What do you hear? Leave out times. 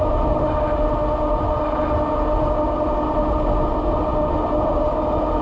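Kepler e-bike's electric motor whining steadily at about 33 mph, in several even tones, over a low rush of wind on the microphone.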